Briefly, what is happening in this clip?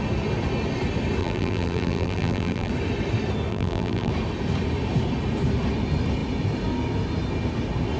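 Ajmer–Bandra Superfast Express's LHB passenger coaches rolling steadily past a platform: a continuous rumble of wheels on rail.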